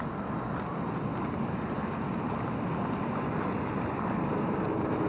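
Steady rush of river water pouring over a dam spillway, growing gradually louder, with wind on the microphone.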